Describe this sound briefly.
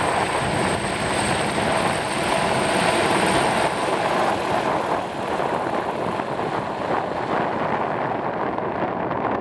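Helicopter rotor and engine running with a steady, heavy noise.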